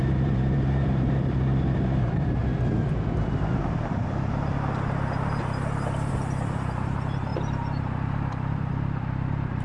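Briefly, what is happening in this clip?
Motorcycle engine running as the bike rolls along.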